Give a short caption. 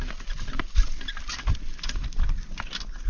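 Stone roof roller being pulled over a straw-covered earthen roof: scattered crunches and clicks over low rumbling.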